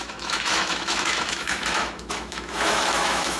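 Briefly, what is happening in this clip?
Kitchen clatter of dishes and a glass being handled on a stone counter.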